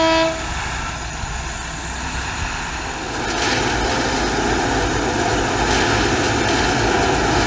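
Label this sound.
train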